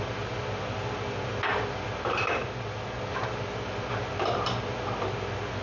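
Wrenches clinking against a wood router's collet nut as a half-inch router bit is fitted and tightened: about five sharp metallic clicks in two groups, the first the loudest, over a steady low hum.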